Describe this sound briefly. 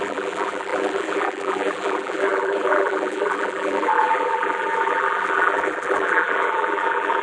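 Lionel O-gauge model trains rolling on three-rail track with a continuous wheel rattle and rumble.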